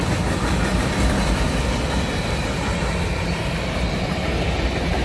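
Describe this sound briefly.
Norfolk Southern freight train running past at track speed: a steady rumble of steel wheels on the rails with clickety-clack from the passing cars.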